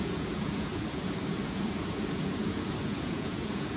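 Steady low background hum with a faint hiss, unchanging throughout, with no distinct sounds on top.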